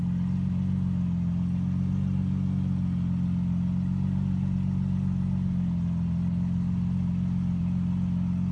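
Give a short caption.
Lamborghini Aventador SVJ's V12 engine idling.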